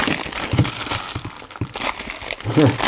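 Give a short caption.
Foil wrappers of Panini Prizm trading-card packs crinkling and tearing as packs are opened.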